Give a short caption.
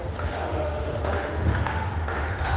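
Plastic table tennis ball in a rally, clicking off the bats and bouncing on the table in a string of short, sharp ticks.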